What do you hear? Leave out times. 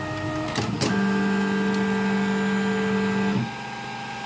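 Tronxy P802MA 3D printer's stepper motors driving the print head and bed, a steady whine that changes pitch with each move.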